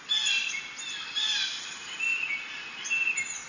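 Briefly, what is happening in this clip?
Several birds calling, with many short, high chirps and trills overlapping one after another.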